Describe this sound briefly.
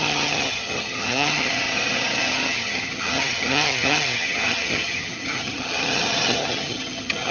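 Chainsaw revving up and down again and again as it cuts into the trunk of a dead tree during felling.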